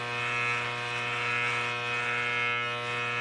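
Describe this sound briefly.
Braun Series 3 electric shaver running with a steady buzz as it is passed over a closely clipped scalp, taking off the leftover stubble. Its level rises and falls a little as it moves over the head.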